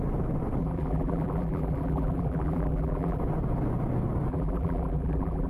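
A car driving at speed: a loud, steady rush of wind and road noise over a low engine hum.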